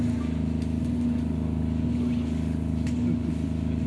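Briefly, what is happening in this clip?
Low droning ambient soundtrack made of several steady tones.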